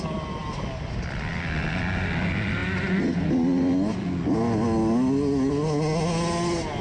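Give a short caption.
Yamaha motocross bike's engine being ridden hard around a dirt track, its pitch repeatedly climbing under throttle and dropping at each gear change or lift-off, heard close up from a helmet-mounted microphone.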